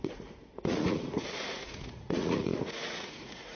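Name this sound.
firework cake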